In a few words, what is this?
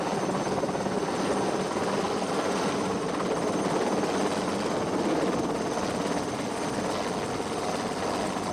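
helicopter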